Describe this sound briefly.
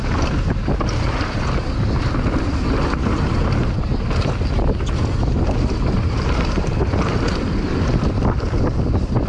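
Wind buffeting the microphone of a point-of-view camera on a downhill mountain bike at speed, over a steady deep rumble of tyres on a dirt trail. Many quick clicks and knocks from the bike rattling over roots and rocks run through it.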